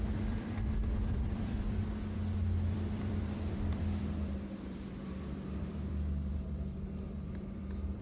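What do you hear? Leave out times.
Toyota Prado four-wheel drive driving through soft sand, heard from inside the cabin.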